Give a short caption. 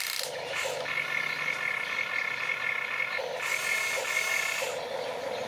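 Electric gear motors of a Huina RC excavator whining steadily as the boom and bucket work.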